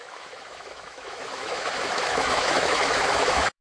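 Small mountain stream running over rocks in a low cascade. It fades in and grows louder over the first two seconds or so, then breaks off for a moment just before the end.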